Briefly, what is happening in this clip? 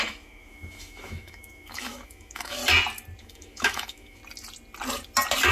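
Sauced ziti and cheese being stirred in a stainless steel colander: irregular clicks and scrapes of a spoon against the metal, with wet squelches of the pasta.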